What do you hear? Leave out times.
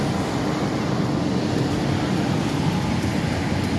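Fairground ambience: a steady, even wash of noise from the crowd and running rides, with a faint steady low hum under it.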